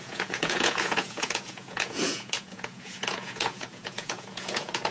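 Resealable plastic snack pouch crinkling and crackling in a run of irregular crackles as it is handled and opened. A longer rustle comes a little past two seconds in.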